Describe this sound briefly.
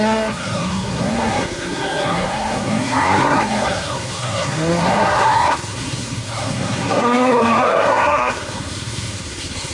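A herd of beef cattle mooing, many overlapping calls from several animals at once.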